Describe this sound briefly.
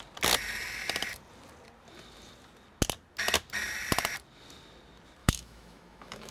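Handling noise at a workbench: sharp plastic clicks and short rattling, scraping bursts as small screws and a clear plastic compartment parts box are handled during removal of a laptop's bottom-cover screws.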